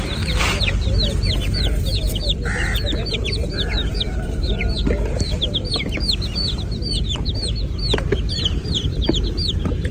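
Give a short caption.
Young chicks peeping continuously.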